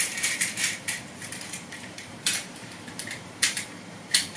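Plastic pterodactyl toy's jammed wing joints clicking as they are worked by hand. A quick cluster of short clicks and rattles comes in the first second, then single clicks about a second apart.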